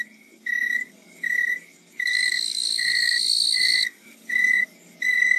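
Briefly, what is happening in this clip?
Crickets chirping.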